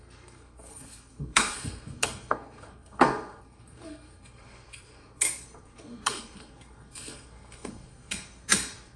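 Utensils clinking and knocking against plates and bowls, about a dozen irregular sharp clinks with short ringing, the loudest near one and a half and three seconds in.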